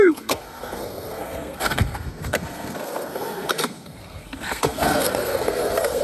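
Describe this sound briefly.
Skateboard urethane wheels rolling and grinding over a concrete bowl, with repeated sharp clacks and knocks from the board, trucks and tail hitting the concrete and coping.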